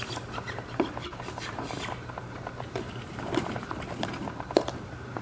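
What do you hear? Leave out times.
Young puppies scuffling and pawing through dry grass and weeds: a steady run of scattered rustles and small ticks.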